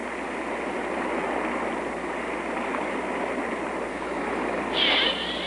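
Waterfall pouring into a deep pool: a steady rush of water, with a brief louder burst about four and a half seconds in.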